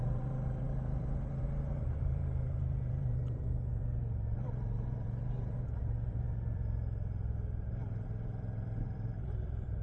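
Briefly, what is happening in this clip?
Royal Enfield Shotgun 650's parallel-twin engine running under way.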